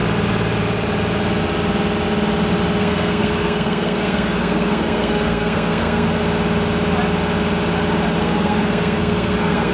Public boat around de city of Geneva. In the winter and the roof its close. We can hear the motor only and some noises makes by the driver (chair, and automatic door). A little girl speak in french and talk about the boat. The trip is short across "La Rade"
Zoom H1n